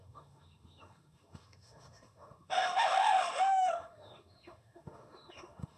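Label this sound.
rooster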